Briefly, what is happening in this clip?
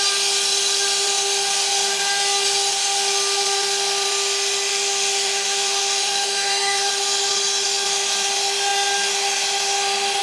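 A CNC router spindle runs with a steady whine while its bit cuts decorative grooves into a wood panel, with the hiss of the cutting over it.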